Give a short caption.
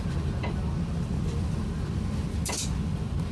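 Steady low rumble inside a bus cabin, with a few sharp clicks at irregular intervals.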